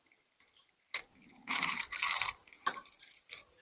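Soldering iron tip working a solder joint on a circuit board: a faint crackly noise lasting under a second about halfway through, with a few light clicks before and after.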